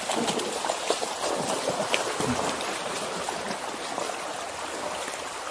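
Stream water flowing steadily, with a few faint clicks of splashing in it.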